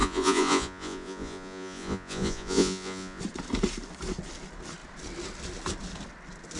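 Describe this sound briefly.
Camping cookware being handled: clinks, scrapes and knocks of a metal pot, a GigaPower gas canister and a small folding canister stove being set down and fitted together on a plastic lid. The sounds come in short, irregular clusters of sharp clicks with pauses between them.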